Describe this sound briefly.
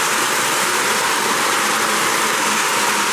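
Lionel O-gauge model freight train rolling past close by on three-rail track: a loud, steady rolling of metal wheels on the rails, with the clickety clack of the cars running over the track.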